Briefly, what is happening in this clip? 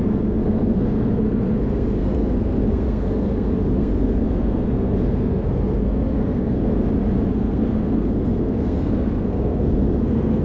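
Steady, loud rumble of a moving freight train heard from inside an open boxcar: the car rolling on the rails.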